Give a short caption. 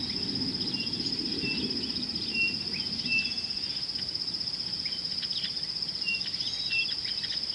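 Outdoor ambience of a steady, high-pitched insect drone, with scattered short bird chirps and clicks.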